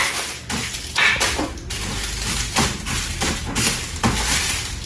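Plastic sheeting rustling and crinkling in irregular bursts as a styrofoam box is packed, with one sharp crackle about a second in.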